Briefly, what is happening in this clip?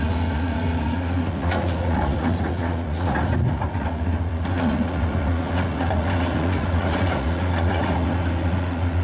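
Heavy diesel engines of JCB crawler excavators and dump trucks running steadily, with repeated clanks and rattles as the steel buckets dig and load earth and rock into a tipper truck's body.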